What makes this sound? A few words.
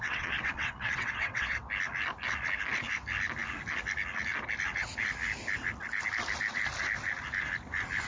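duck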